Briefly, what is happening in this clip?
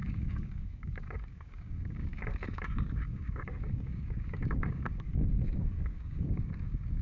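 Scott Spark 10 full-suspension mountain bike riding fast over a dirt singletrack: wind rumbling on the microphone and tyre noise make a steady low roar, with scattered clicks and rattles from the bike over bumps.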